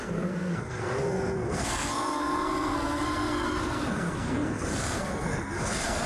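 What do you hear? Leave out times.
FPV racing quadcopter's brushless motors and propellers whining, the pitch rising and falling constantly with the throttle, over a steady rush of air noise.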